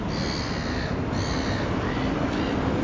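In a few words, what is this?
traffic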